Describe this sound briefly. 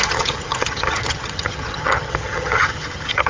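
Skis running through deep powder snow: an uneven rushing hiss with scattered crunches and knocks, swelling louder a few times.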